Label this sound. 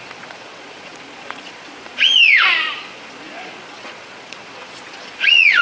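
goat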